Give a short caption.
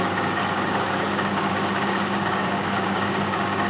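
Milling machine running steadily at about 500 RPM while a shop-ground tungsten carbide D-bit cuts into a hardened high-carbon steel file: an even motor hum under a steady cutting hiss.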